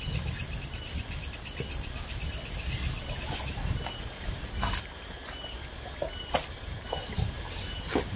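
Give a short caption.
A steady chorus of forest insects with a fast, pulsing high chirp.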